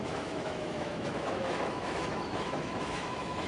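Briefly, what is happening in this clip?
R142A subway train pulling into a station and braking to a stop. The rail noise grows louder.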